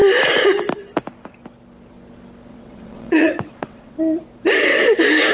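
A woman sobbing: breathy, gasping sobs with a wavering voice at the start and again about five seconds in, with a shorter catch of the voice in between and faint clicks in the quieter stretches.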